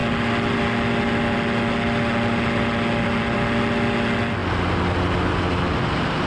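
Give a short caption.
Quicksilver ultralight's engine and propeller running steadily in flight, with wind rushing over the open airframe.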